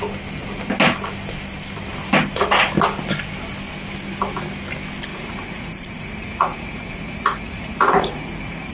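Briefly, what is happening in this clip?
A cockatiel bathing in a small plastic water dish: scattered small splashes and taps.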